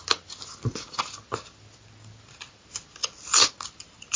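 A small handmade paper packet being handled and opened: a few faint paper taps and rustles, a louder rustle about three and a half seconds in, then the paper tearing open just before the end.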